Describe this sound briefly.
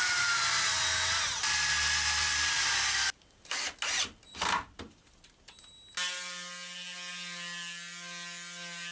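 Workshop power tools in a run of short cuts.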